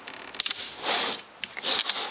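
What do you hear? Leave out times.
Plastic lid of a pail of Lizard Skin coating being worked off with pliers and a flat pry bar.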